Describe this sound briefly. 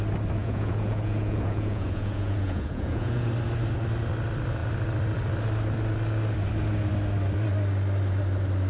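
Suzuki Bandit 1200's inline-four engine running while the bike is ridden along a street. The engine note steps up and down in pitch several times as the rider changes speed.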